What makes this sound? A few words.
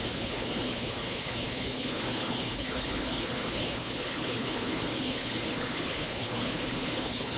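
machining center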